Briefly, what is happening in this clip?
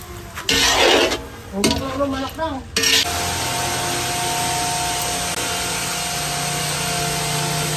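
A metal spoon and lid scraping and clattering against a steel wok.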